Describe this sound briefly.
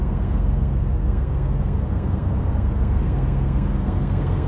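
Semi-truck diesel engine idling steadily: an even low drone.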